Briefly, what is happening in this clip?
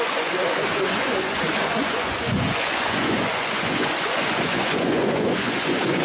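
Strong wind rushing over the microphone, with small choppy waves lapping in shallow lake water.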